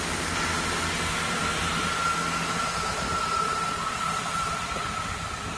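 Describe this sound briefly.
GWR Turbo diesel multiple unit pulling away.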